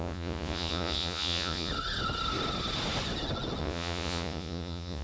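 Boat running on open water: steady wind buffeting the microphone over the rush of water against the hull.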